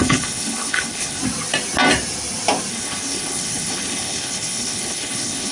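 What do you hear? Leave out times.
A few short taps and clicks.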